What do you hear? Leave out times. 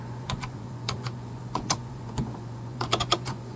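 Typing on a computer keyboard: irregular runs of key clicks, a few keystrokes at a time with pauses between, over a faint steady hum.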